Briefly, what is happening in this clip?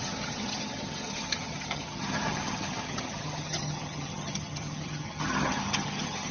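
Electric soil crusher running with a steady hum while lumps of clay soil are shoveled into its hopper; the soil rattles and crackles as it is crushed, with scattered sharp clicks of hard lumps striking inside.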